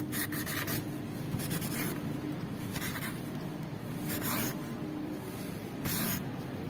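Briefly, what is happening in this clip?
Scratchy rubbing strokes on paper, short and irregular.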